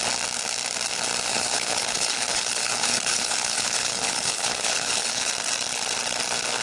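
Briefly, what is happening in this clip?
Cheap Harbor Freight flux-core wire welder running a continuous bead on a cast-iron Chrysler 361 big-block engine block, welding shut a freeze crack.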